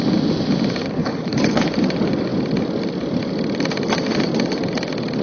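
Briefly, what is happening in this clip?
Continuous rolling road noise from a bicycle ride along a city street, mixed with car traffic, with a few sharp clicks and rattles at intervals.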